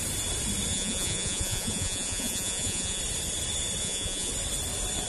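Steady outdoor riverbank ambience: an even low rumble from the moving river and air, with a thin, high-pitched whine held at a constant pitch over it.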